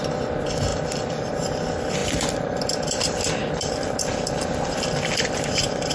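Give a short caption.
Bark potting mix crackling and clicking as fingers press it into a terracotta pot around an orchid's base, a scatter of small crunches over a steady low hum.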